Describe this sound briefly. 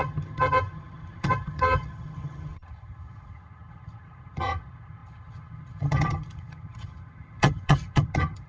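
Car horns of several Genesis cars, pressed from the steering-wheel pad in a string of short taps and brief honks, some in quick pairs or threes.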